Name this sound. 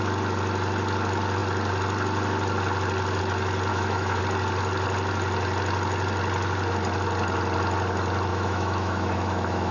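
car exhaust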